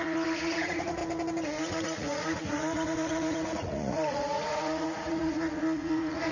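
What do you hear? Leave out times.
Car engine revved hard and held at a steady high pitch while the car spins in smoky donuts, its tyres squealing. The engine pitch drops briefly a few times as the throttle lifts.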